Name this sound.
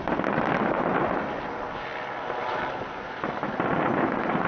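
fireworks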